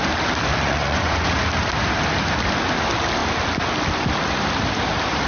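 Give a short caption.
Steady rain and running water, with a low steady hum underneath.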